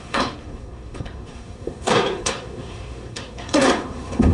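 The pellet stove's removed top cover knocking and clattering as it is set down and leaned against a wall: four sharp knocks, the loudest about two seconds in and just before four seconds, with a low rumble setting in near the end.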